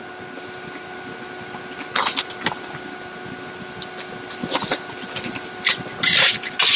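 Kittens' paws and claws scrabbling and rustling on a fabric-sided play box: scattered light clicks and scuffs, busiest near the end, over a faint steady hum.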